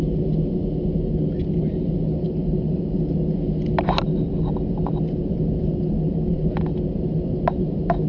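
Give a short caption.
Cabin noise of an Airbus A321 taxiing: the CFM56 turbofans at taxi power give a steady low drone with a hum at a few fixed pitches.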